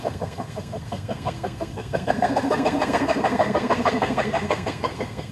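An animal calling in a rapid run of short repeated notes, several a second, louder through the middle and easing off toward the end.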